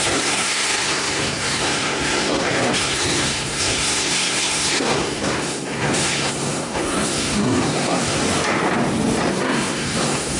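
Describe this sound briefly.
Hydraulic open-die forging press working a glowing hot steel ingot: loud hissing with scattered knocks and clanks, the sound changing abruptly a few times.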